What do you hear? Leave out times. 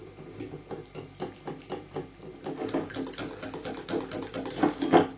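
Wire whisk beating egg yolks and condensed milk in a glass bowl.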